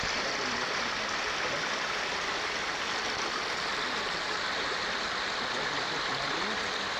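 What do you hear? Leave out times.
Shallow rocky creek running over stones and small ledges: a soft, steady rush of water.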